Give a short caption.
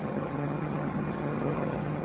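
Mitsubishi Fuso PDG-AA273KAN city bus's diesel engine and drivetrain running while the bus is underway, the engine note rising and falling as it changes speed.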